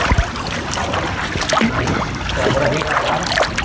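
Swimming-pool water lapping and splashing at a low level, with a few brief knocks, the sharpest about two seconds in.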